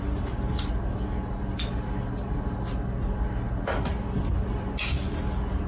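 Metal spoons clinking against each other and the mixing bowl as zucchini fritter batter is scooped up and scraped off: several light clicks, the two loudest about four and five seconds in, over a low steady hum.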